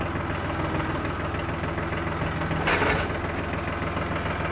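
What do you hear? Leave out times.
Tractor engine running steadily while its front loader carries a log.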